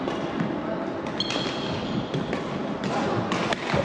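Badminton rally: sharp smacks of rackets hitting the shuttlecock every second or so, with a brief squeak of sneakers on the wooden court about one and a half seconds in, over faint hall chatter.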